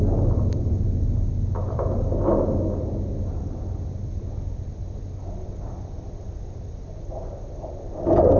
Adomiskis, Lithuania, watertower
another abandoned watertower from soviet kolchoz times...geopphone on the body of metallic tower and omni mics for ambience
Utenos apskritis, Lietuva, 26 August 2020, 14:45